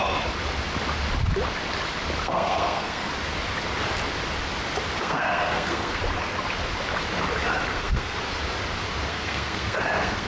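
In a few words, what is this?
river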